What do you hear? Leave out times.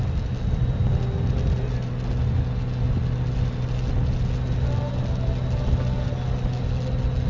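Motorcycle trike cruising on a highway, heard from the passenger seat.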